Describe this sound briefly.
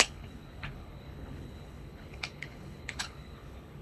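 Scattered small clicks and knocks of a plastic-and-metal phone clamp and ball head being handled on a selfie stick.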